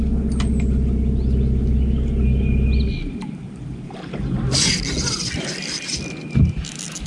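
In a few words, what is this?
trolling motor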